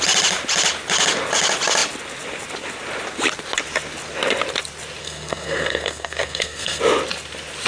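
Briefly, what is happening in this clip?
Airsoft electric guns firing in rapid full-auto bursts, a fast clatter of sharp snaps.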